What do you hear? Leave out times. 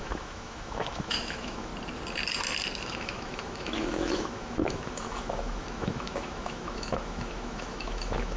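Close-miked eating of crispy fried chicken: chewing and biting, with scattered crunches and wet mouth clicks.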